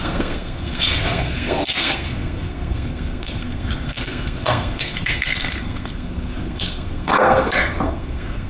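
Scattered light clicks, metal clinks and short scrapes of a steel combination square being handled: picked up, slid and set against a PVC decking strip lying on plywood. The sharpest clicks come about two seconds in and as a pair near the end.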